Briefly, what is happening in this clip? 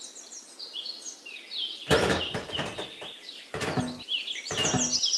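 Birds chirping, with three dull knocks and sand scrapes as a tray is set down into sand and pressed flat.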